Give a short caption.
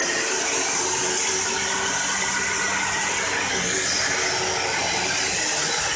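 Upright vacuum cleaner running steadily, a constant rushing hiss.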